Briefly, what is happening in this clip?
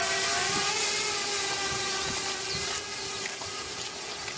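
Parrot Bebop quadcopter's four motors and propellers whining.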